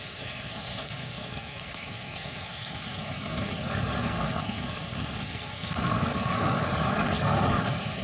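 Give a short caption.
Wood bonfire crackling.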